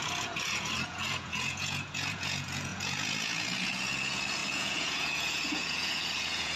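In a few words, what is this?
tractor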